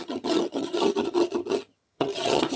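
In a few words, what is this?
rubbing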